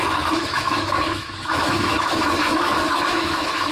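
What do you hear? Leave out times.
American Standard Instanto toilet bowl flushing on its flushometer valve.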